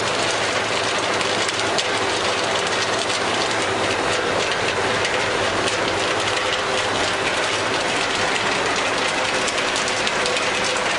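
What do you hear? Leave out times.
Gallis 310B roof bolter drilling up into a steel beam with its twisted drill steel: a steady, dense clatter of the turning steel over the machine's running motor, unbroken throughout.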